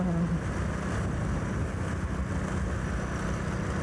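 Motorcycle engine running steadily while the bike is ridden along a road, with road and wind rush mixed in. A voice holds a sung note for the first half second.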